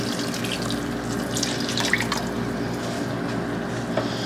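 Half-and-half cream poured into a pan of beef simmering in broth, the liquid trickling and bubbling softly with a few faint crackles, over a steady low hum.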